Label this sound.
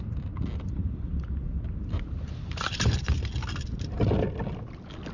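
kayak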